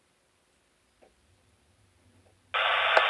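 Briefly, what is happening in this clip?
Scanner receiver replaying recorded narrowband FM radio traffic.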